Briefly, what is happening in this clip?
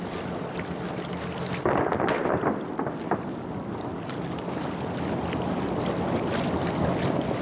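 Distant fireworks.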